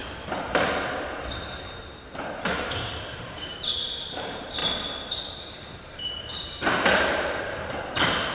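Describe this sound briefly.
A racketball rally on a squash court.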